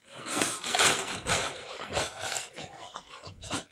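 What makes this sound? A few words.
plastic bag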